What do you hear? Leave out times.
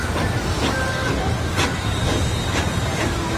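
Narrow-gauge steam locomotive blowing two long blasts on its steam whistle, each sounding several notes at once, over the steady rumble and clatter of the moving train.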